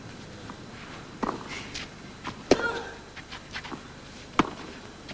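Tennis rally: a ball struck back and forth with rackets, four sharp hits between about one and two seconds apart, heard faintly over a quiet stadium.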